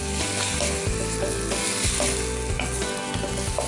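Beef strips and sliced red onion sizzling in oil in a hot non-stick wok, being stirred with a wooden spoon as they brown, with a few light taps and scrapes of the spoon against the pan.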